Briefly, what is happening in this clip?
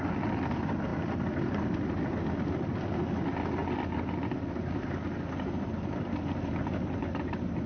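Model trains running on a layout: a steady mechanical rumble with scattered light clicks.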